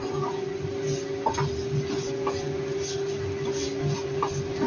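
Metal spatula scraping and knocking against a wok, several separate clacks, as a chili-garlic spice paste is stir-fried in oil, with a faint sizzle. A steady low hum runs underneath.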